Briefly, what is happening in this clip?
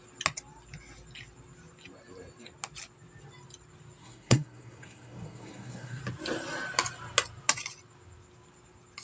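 A metal spoon clinking and scraping against a plate while scooping rice: scattered sharp clicks.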